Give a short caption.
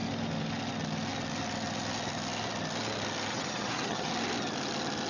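Supercharged engine of a mini rod pulling tractor idling steadily.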